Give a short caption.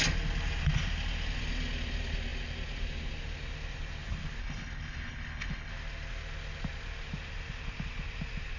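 2014 Cat 262D skid steer's diesel engine idling steadily. It grows louder.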